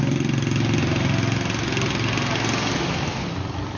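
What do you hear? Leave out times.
Street traffic.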